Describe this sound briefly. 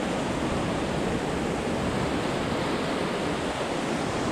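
Small creek waterfall rushing: a loud, steady wash of falling water close by.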